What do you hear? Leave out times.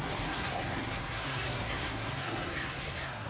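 Street traffic.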